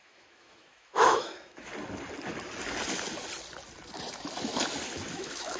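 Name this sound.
water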